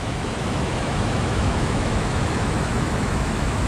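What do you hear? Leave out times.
Steady rush of water pouring over a dam's waterfall.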